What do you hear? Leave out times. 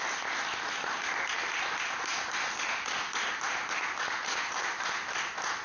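Audience applause.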